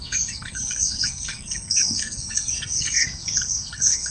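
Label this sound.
bird chicks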